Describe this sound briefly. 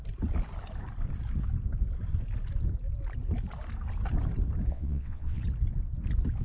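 Water splashing and sloshing around a moving canoe, with wind rumbling on the microphone.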